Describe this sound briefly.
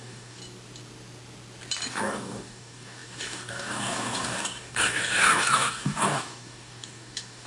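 An Australian Cattle Dog and a Boxer puppy play-fighting, growling in bouts.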